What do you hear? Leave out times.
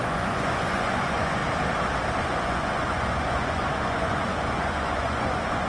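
Steady cabin noise of a Fokker 100 jet airliner on final approach: rushing airflow and the rear-mounted Rolls-Royce Tay turbofans.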